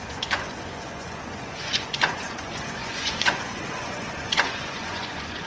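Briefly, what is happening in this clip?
Homemade coil winder, a plywood form turned slowly by a cordless drill, winding wire for an axial-flux generator coil.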